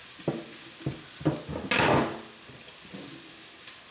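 Eggs being cracked and handled at a bowl: a few short knocks and one louder, longer clatter about two seconds in, over the faint steady sizzle of vegetables sauteing in a pan.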